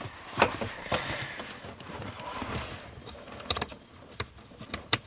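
Hands handling a plastic accelerator pedal position sensor assembly and its wiring connector under the dash: a string of sharp plastic clicks and knocks with rustling between them, several quick clicks close together in the second half.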